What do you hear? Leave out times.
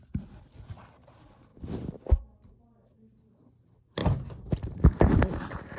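Handling noise at the base of a front-loading washing machine.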